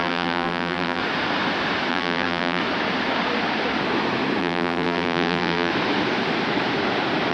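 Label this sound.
waterfall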